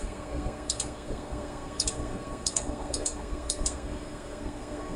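About six faint, irregularly spaced computer mouse clicks, each a quick press-and-release, over near silence. The clicks are keys being pressed on an on-screen keyboard.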